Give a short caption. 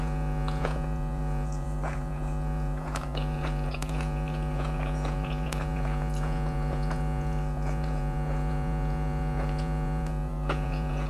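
An air conditioner hums steadily throughout. Over it come close-up chewing and crunching of fried fish and rice.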